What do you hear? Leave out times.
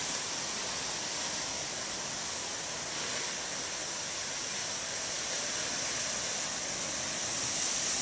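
Heavy ocean surf.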